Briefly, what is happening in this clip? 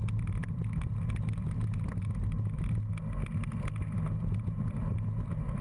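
Wind buffeting and road rumble on a bicycle-mounted camera's microphone while riding in a race pack on a dirt road: a loud, steady low rumble.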